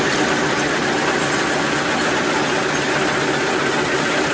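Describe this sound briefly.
Four-line 1/6-fold napkin tissue machine running steadily.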